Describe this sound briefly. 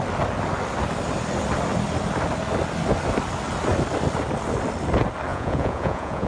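Motor scooter engines running as a pack of riders pulls away and rides down the street.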